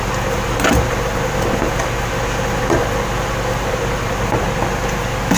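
A screwdriver working a terminal screw on a plastic fire alarm call point base: about five small clicks and taps, the sharpest about a second and two and a half seconds in, over a steady low background hum.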